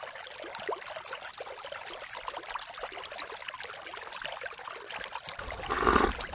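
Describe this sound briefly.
Spring water trickling down a narrow stone channel, a fine, steady trickle.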